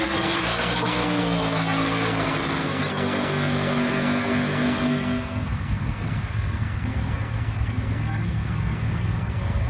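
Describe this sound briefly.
Drag-racing gasser cars' engines: idling at the starting line.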